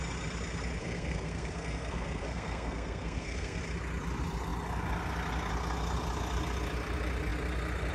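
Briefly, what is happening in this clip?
Street traffic with a heavy vehicle's engine idling, a steady low hum.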